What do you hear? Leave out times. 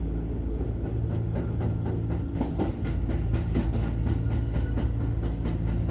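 Tokyo Metro Marunouchi Line subway train running, heard from inside the passenger car: a steady rumble and low hum.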